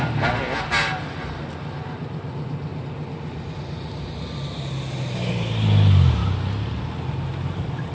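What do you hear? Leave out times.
Car engines running in the street, their revs rising and falling.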